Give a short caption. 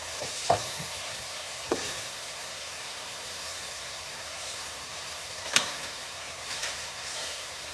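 Sliced bamboo shoots and bitter herb sizzling as they stir-fry in a pan, with a spatula clacking against the pan now and then.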